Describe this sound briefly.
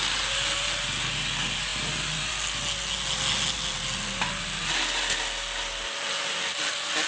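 An electric angle grinder grinds down the welded seams of a steel mold: a steady, loud grinding hiss over the motor's whine.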